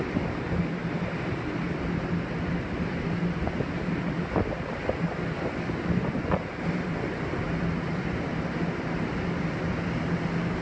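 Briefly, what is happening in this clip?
Wind blowing across the microphone and sea rushing past a ferry at sea, over a steady low hum from the ship. A few short knocks.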